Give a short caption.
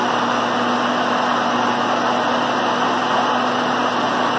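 Electric countertop blender running with raw yam, a whole lemon, fresh herbs and water in the jar.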